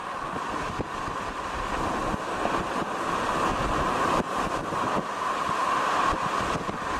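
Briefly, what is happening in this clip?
Strong wind rushing over the microphone.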